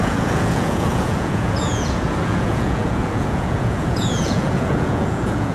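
Steady traffic noise with a bird's short, high, falling call, heard three times about two seconds apart.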